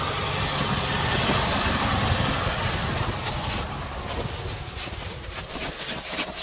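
Toyota Land Cruiser 100's 4.2-litre diesel engine running under load as its tyres crunch through deep snow while it drives past. It is loudest about two seconds in and fades as it moves away.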